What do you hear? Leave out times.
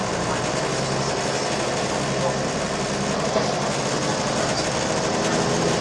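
Inside a Volvo B10BLE single-deck bus under way.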